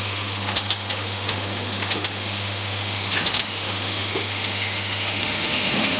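Vial filling, stoppering and sealing machine running: a steady motor hum with a low drone, broken by sharp mechanical clicks at irregular intervals.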